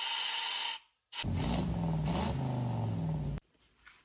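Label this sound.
air blow gun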